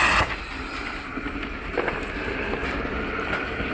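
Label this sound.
thermite welding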